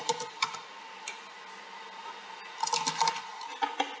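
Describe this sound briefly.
Computer keyboard typing in short bursts of keystrokes with pauses between them, over a faint steady hum.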